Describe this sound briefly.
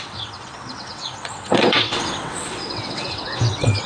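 Large kitchen knife chopping through dough and striking a floured wooden board.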